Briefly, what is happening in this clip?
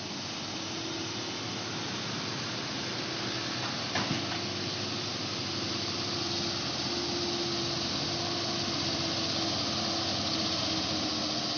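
Claas Arion tractor running under steady load, pulling a Claas Rollant 454 Uniwrap round baler whose pickup is gathering chopped maize. The engine and baler drive make a continuous machine noise with a wavering mid-pitched hum.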